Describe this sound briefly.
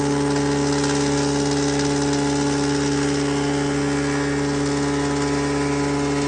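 Wadkin RM three-phase planer thicknesser running with a steady hum. A board is fed through.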